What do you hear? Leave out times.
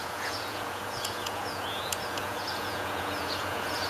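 Small birds chirping repeatedly over the low, steady hum of an approaching diesel passenger train, which grows gradually louder as it nears.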